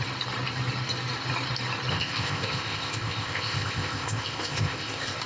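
Steady rain and spray on window glass: an even hiss with scattered small drop ticks, over a constant low hum.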